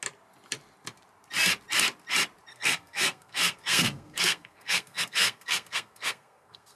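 Cordless drill working its bit into a half-inch plywood ceiling framing strip held overhead, in a run of short strokes, about three a second. The strokes start about one and a half seconds in and stop about a second before the end.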